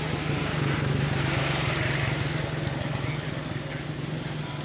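A steady low engine hum, slightly louder for a second or two about a second in.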